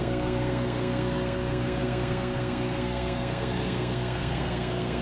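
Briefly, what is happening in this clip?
Gasoline leaf blowers running steadily: a backpack blower working alongside a walk-behind blower.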